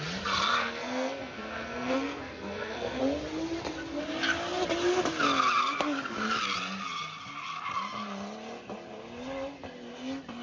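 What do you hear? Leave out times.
Nissan S13's stock RB25DET turbocharged straight-six revving up and down while drifting, with tyres squealing.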